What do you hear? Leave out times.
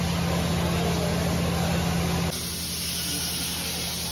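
Steady low hum of running machinery.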